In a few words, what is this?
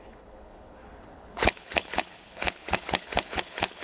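airsoft rifle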